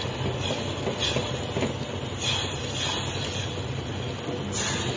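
Spatula stirring a thin tamarind gravy in a steel pot, with irregular soft scraping and sloshing strokes over a steady low sizzle.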